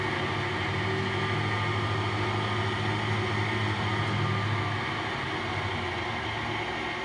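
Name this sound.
milling machine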